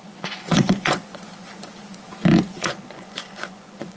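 Homemade slime squeezed and pressed in its box, giving several short wet squelching pops, the loudest about two and a half seconds in; the box is too big for the slime to pop well.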